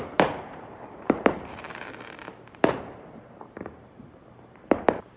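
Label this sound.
fireworks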